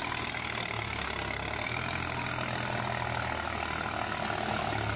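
Diesel tractor engines running hard under load in a tractor pulling contest, a loud steady drone whose low note shifts up and down every second or so.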